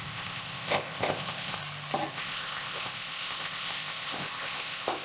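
A spatula scrapes and knocks against a metal kadai several times while stirring flaked shark fish and onions frying in oil, over a steady sizzle.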